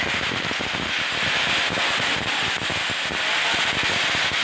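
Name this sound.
scraping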